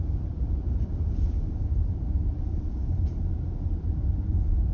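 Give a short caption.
Steady low rumble of a Toyota car heard from inside its cabin as it drives in traffic: engine and tyre noise.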